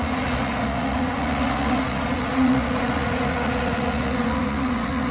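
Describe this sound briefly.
Tigercat 234 knuckleboom log loader's diesel engine running steadily under hydraulic load as the boom swings and the grapple picks up and loads logs.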